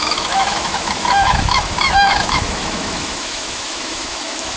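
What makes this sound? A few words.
waterfowl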